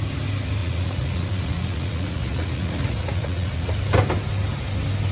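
Pad Thai frying on a large flat pan: a faint sizzle over a steady low hum, with one short knock about three and a half seconds in.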